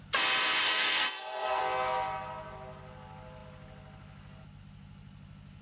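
Nathan Airchime K5LA five-chime locomotive air horn blown once on 120 psi, very loud for about a second, with its chord carrying on more quietly and fading out by about two and a half seconds. A steady low hum runs underneath.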